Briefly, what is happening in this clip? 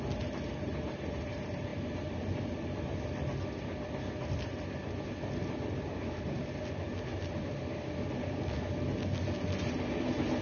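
Ride inside a moving passenger train.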